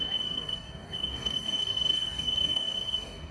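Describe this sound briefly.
Alstom Citadis 302 tram's wheels squealing on curved track.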